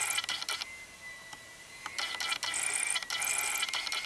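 Camera autofocus motor whirring and clicking in two spells of about a second each as the lens hunts for focus on an object held close in front of it.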